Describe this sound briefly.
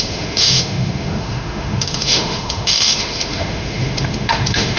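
Hand tools and small metal parts clicking, clinking and knocking during work at the crankshaft end of a TDI diesel engine.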